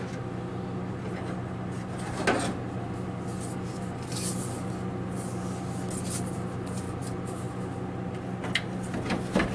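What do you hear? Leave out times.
Plastic front grille and parts of a window air conditioner being handled and fitted back on.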